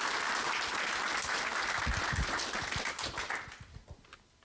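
Audience applauding, the clapping dying away about three and a half seconds in. Two low thumps come near the middle.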